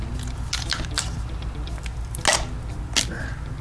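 Sharp clicks and taps from a plastic oil bottle and a plastic funnel being handled: a few light clicks about a second in, a loud snap about two and a half seconds in and one more clack shortly after. A steady low hum runs underneath.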